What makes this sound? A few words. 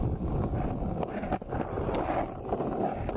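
skateboard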